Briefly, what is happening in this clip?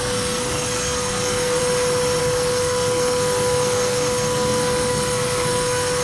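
CNC milling machine running: a steady high whine over constant hiss.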